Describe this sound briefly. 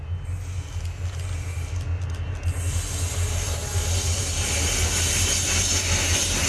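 A pair of Victorian C class EMD diesel-electric locomotives approach and pass at the head of a passenger train.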